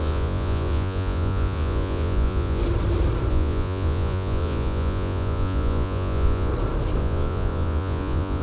Staten Island
wind in reeds, container terminal in background